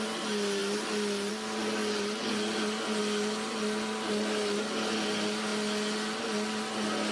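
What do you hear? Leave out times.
Rayco stump grinder's engine running at high speed while the cutter wheel grinds into a stump. The pitch sags briefly several times as the wheel bites into the wood and loads the engine.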